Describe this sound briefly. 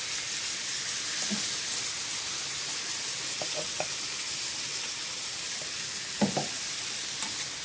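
Diced liver and peppers frying in a pan: a steady sizzle.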